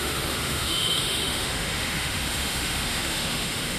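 Road traffic driving through a flooded street: vehicle engines running under a steady wash of noise with a heavy low rumble.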